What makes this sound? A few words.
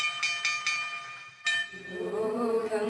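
chanting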